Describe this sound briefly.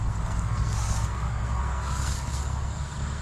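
Outdoor ambience: a steady low rumble of wind on the microphone.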